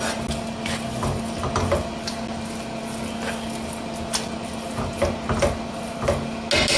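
Spatula stirring a thick creamy chicken mixture in a nonstick skillet: soft, scattered scrapes and taps, with a few sharper clacks of the utensil against the pan about six and a half seconds in. A low steady hum runs underneath.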